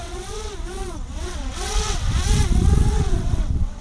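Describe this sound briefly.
A 3D-flying quadcopter's electric motors and propellers whine in flight. The pitch warbles up and down constantly as the throttle changes.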